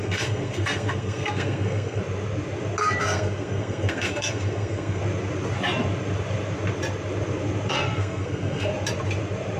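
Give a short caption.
Pots, pans and metal utensils clinking and clattering as cookware is handled, in irregular knocks.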